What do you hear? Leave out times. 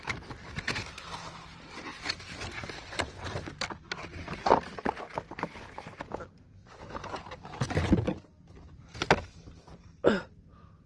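Cardboard box being opened and handled: irregular rustling and scraping with sharp knocks and crackles, as a rubber junior football is taken out.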